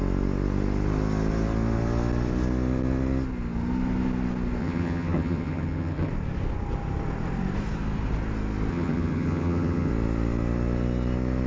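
KTM 250 Duke's single-cylinder engine accelerating hard under load. Its pitch climbs steadily and drops sharply at an upshift about three seconds in, then climbs through the next gear and shifts again near the end.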